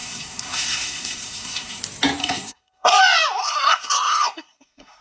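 Egg frying in a pan, a steady sizzle with fine crackle that cuts off suddenly about two seconds in. Then a loud, drawn-out, wavering vocal cry in two parts.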